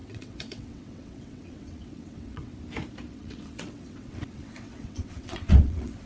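Scattered light clicks and taps over a faint steady low hum, then one heavy thump near the end.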